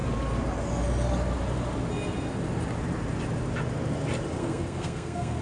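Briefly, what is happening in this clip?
Road traffic: a steady low rumble of motor vehicles.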